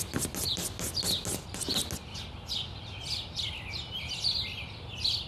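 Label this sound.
birds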